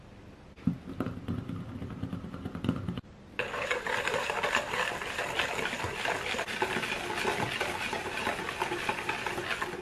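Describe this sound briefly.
Wire whisk beating batter in a stainless steel mixing bowl.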